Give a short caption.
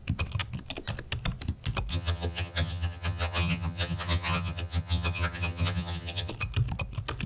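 Fast, steady typing on a Vortex Model M SSK keyboard fitted with Gazzew Boba U4 silent tactile switches on an FR4 plate with Poron foam, giving soft, muted keystrokes.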